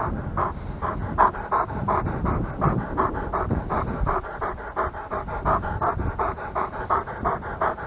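A dog panting quickly and evenly, close by, at about five pants a second.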